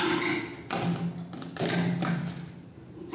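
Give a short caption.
Plastic toiletry bottles, a cup and a plastic basket being set down and shuffled on a stone countertop: an irregular series of knocks, clatters and short scrapes.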